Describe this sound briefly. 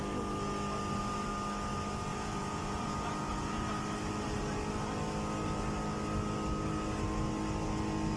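Honda 225 V6 four-stroke outboard running at high revs.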